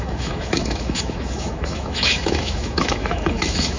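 Tennis ball struck by rackets and bouncing on a hard court: a sharp pop about half a second in, a few lighter knocks, and a serve struck near the end, with shoe scuffs on the court and a steady low rumble underneath.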